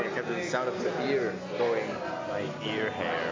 Explaining the LS 5 to a friend in a pub in Prague
How many are the fragments that constitute a life in recordings? My friend, a painter, mainly concerned with visual memories, wants to know what the little furry thing in my hand is good for...